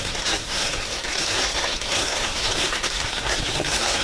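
Clear plastic packaging bag crinkling and rustling continuously as hands unwrap a sewing-machine foot control.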